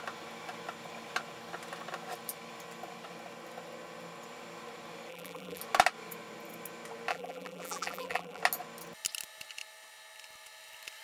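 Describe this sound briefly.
Small metal carburetor parts and hand tools clicking and knocking against a wooden tabletop while an accelerator pump is fitted to a Holley float bowl, over a steady hum.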